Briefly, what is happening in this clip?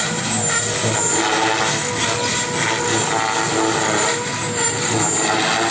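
Radio-controlled model helicopter flying aerobatics, a steady high whine from its motor and rotor blades with the level wavering as it manoeuvres.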